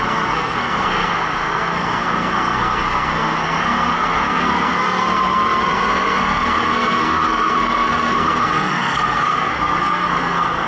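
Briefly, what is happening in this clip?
Kart engine running under load.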